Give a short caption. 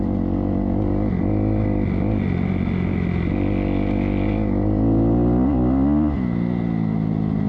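Kawasaki KX250F motocross bike's single-cylinder four-stroke engine under way, revving up and down with the throttle.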